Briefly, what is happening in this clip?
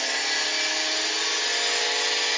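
Small electric motors spinning the gyroscope rotors of a home-built inertial propulsion rig, a steady motor whine whose pitch slowly rises as the gyros come up to speed.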